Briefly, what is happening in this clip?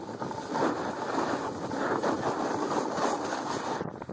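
Wind rushing over the microphone of a camera carried by a downhill skier, mixed with the scrape and hiss of skis on packed snow.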